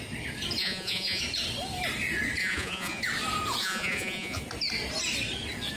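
Several birds chirping and calling in a busy, overlapping mix of short high calls, several a second, with a few sharp clicks among them.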